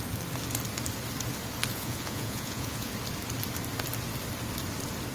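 Okra and scrambled eggs sizzling in oil in a frying pan: a steady hiss with scattered sharp pops and crackles.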